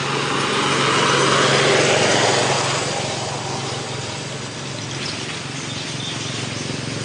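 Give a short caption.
Motor vehicles driving past on the road, one after another: three pass-bys, each swelling and fading away.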